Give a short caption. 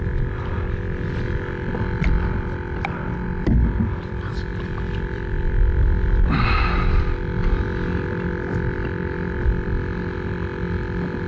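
Gear being handled aboard a plastic kayak.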